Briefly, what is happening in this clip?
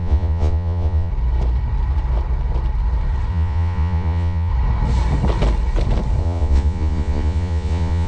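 Wind rumbling on the microphone of a camera mounted on a moving bicycle, with frequent knocks and rattles as the bike rolls over bumps in the pavement, and a faint steady tone underneath.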